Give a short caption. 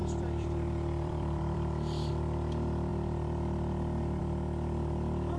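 Small outboard motor running at steady revs, pushing a rowing boat along.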